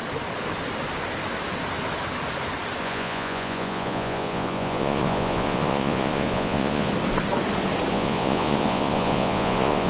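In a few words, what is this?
stream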